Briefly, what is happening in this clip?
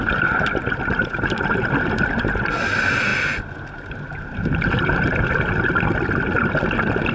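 Scuba diver breathing through a regulator underwater.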